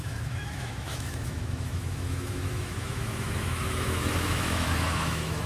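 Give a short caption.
A motor vehicle passing on the road.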